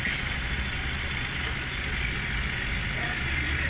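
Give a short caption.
A vehicle engine running steadily, a low rumble with a few light clicks over it.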